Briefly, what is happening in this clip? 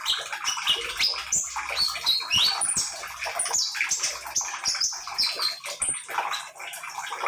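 Caged sunbird singing a continuous, rapid stream of high-pitched chirps and twitters with barely a pause.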